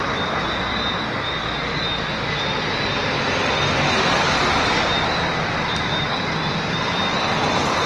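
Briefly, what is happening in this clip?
Road traffic at night.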